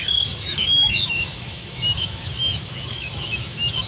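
Birds chirping in many short, high notes, several a second, over a low rumble of wind on the microphone.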